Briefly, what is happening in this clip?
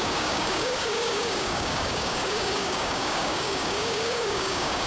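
Onboard sound of a Skyfun RC foam plane in flight: its electric motor and propeller whine, the pitch rising and falling over and over as the throttle changes, under loud, steady rushing wind noise on the plane-mounted camera's microphone.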